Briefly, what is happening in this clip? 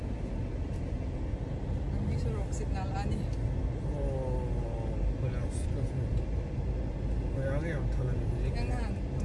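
Steady low rumble of engine and road noise heard from inside a moving car.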